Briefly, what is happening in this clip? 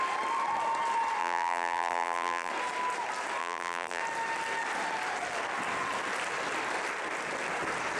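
A theatre audience applauding, a dense, steady clapping, with a few voices whooping over it now and then.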